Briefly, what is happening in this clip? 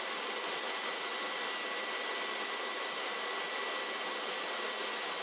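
Hair dryer running steadily, a constant blowing rush with a thin steady whine through it.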